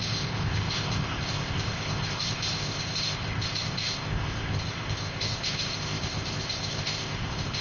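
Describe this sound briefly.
Homemade crankshaft magnet-engine rig, driven by a battery-powered electric motor and turning small DC motors as generators, running steadily. It makes a continuous mechanical hum with a rapid fine rattle and a thin high whine.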